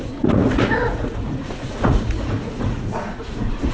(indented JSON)
{
  "title": "Red Lane Cottage, Oxford Rd, Reading, UK - Harvest at St Leonards",
  "date": "2017-09-17 14:00:00",
  "description": "Sitting with other parents and their young children in the rear gallery of St Leonards Church for harvest festival celebrations with pupils from the local primary school. (Binaural Luhd PM-01s on Tascam DR-05)",
  "latitude": "51.53",
  "longitude": "-1.07",
  "altitude": "163",
  "timezone": "Europe/London"
}